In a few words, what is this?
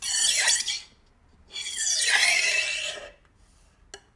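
butter knife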